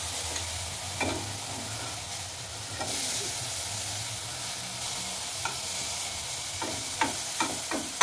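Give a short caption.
Eggplant slices shallow-frying in a little oil in a metal pan, with a steady sizzle. A metal spoon clinks and scrapes against the pan as the slices are turned over.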